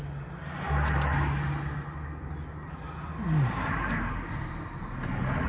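Car engine and road noise heard from inside the cabin while driving, getting louder about half a second in as the car accelerates.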